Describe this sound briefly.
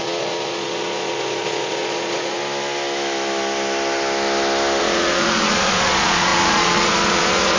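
Mini rod pulling tractor's engine running flat out under load while towing the sled.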